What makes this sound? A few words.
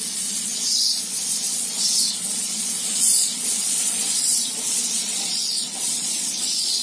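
steam locomotive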